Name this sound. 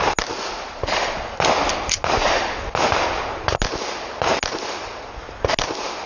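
pistol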